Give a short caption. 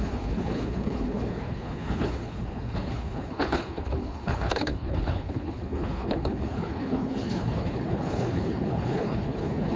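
Ome Line electric train running along the track, heard from inside the driver's cab: a steady rumble of wheels on rail, with irregular clicks as the wheels pass over rail joints.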